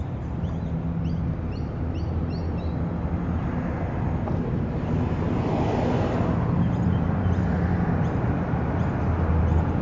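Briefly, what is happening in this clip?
Southern Shorthaul Railroad diesel locomotive approaching with a container freight train, its engine hum growing steadily louder as it nears.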